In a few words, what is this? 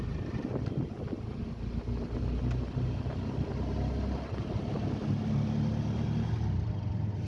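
vehicle engine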